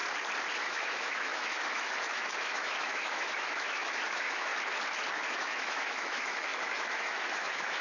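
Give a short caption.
A large seated audience applauding steadily, a dense, even clapping that holds throughout.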